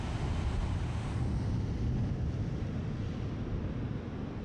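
Ocean surf breaking and washing over a rocky shore, a steady rush of water, with wind rumbling on the microphone.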